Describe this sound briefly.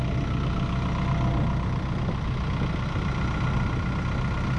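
Diesel engine of a 2013 Wirtgen W 50 DC road milling machine idling steadily, heard up close at the open engine compartment.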